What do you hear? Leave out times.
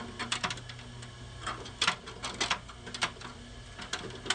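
Synology DS918+ NAS running idle: a steady hum from its fan and hard drives, with its chassis vibration buzz held down by a hand pressed against the drive trays, the way it should sound when not under load. Scattered light clicks come through the hum.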